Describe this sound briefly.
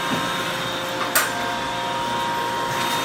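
Sharp SV-3220 vertical machining center running a short program.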